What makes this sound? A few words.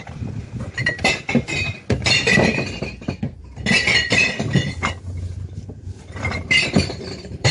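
glass bottles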